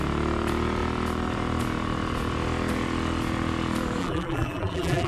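Small single-cylinder minibike engine running hard while riding a dirt track. The engine note climbs just after the start, holds, eases off about three and a half seconds in, then climbs again near the end.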